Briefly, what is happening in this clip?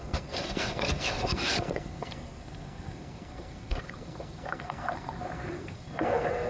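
Kayak paddling: two bouts of paddle strokes, with splashing and sharp knocks.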